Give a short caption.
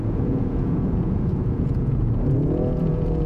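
2020 BMW 330i's 2.0-litre turbocharged four-cylinder engine under way, heard from inside the cabin. The engine note climbs under acceleration and falls back several times, with steady cruising and low road rumble in between.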